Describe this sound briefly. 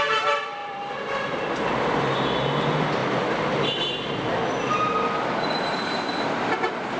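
City street ambience: a steady wash of traffic noise.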